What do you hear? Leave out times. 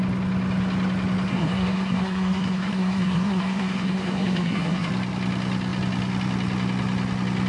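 Military diesel generator set's engine running steadily at constant speed, with a strong low hum.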